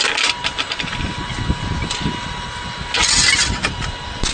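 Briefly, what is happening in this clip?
Stick-welding arc on a steel shovel blade, crackling in short stop-start bursts as the rod fills a hole in the blade, with brief pauses between runs.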